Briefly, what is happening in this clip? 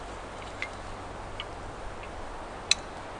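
Curved-blade pruning saw cutting through a birch branch in quick, even back-and-forth strokes.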